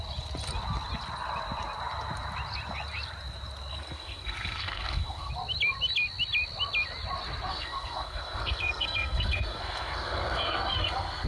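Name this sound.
horse hooves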